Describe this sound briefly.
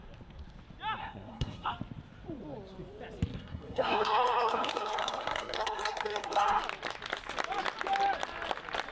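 Voices calling out across a football pitch.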